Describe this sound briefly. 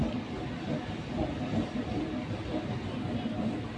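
Passenger train running at speed, heard from an open window of the moving coach: a continuous rumble and rattle of the wheels and carriage on the track.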